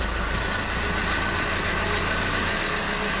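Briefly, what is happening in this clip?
Car on the move.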